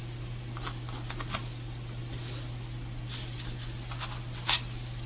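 Gel pen writing on paper through the slot of a plastic signature template: faint scratchy strokes over a steady low hum, with two short clicks near the end.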